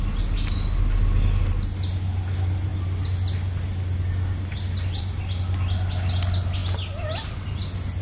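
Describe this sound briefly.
Steady high-pitched insect drone with frequent short bird chirps over it.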